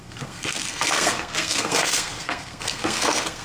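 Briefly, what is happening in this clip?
Gift wrapping paper being ripped and crinkled by a dog tearing it off a wrapped cardboard box with its mouth and paws, in repeated irregular bursts of tearing and rustling.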